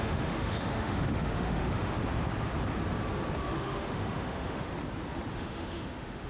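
Steady noise of heavy road traffic on a congested multi-lane road, fading out over the last few seconds.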